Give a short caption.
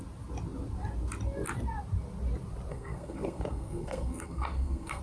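Guinea pig biting and chewing a cherry tomato.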